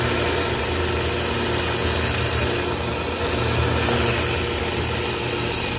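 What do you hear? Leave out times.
Small bench belt sanders running, a steady motor hum under the hiss of a knife blade being ground on the abrasive belt.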